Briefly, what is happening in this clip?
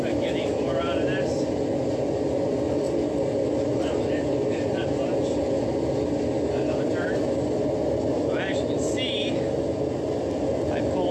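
Steady drone of shop machinery.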